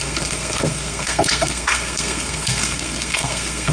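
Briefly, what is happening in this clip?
Eggs frying in hot oil in a pan.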